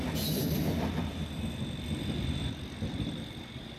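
Train rumble fading away as a Berlin S-Bahn train runs off past the station, with a brief hiss about half a second in and a steady high-pitched squeal throughout.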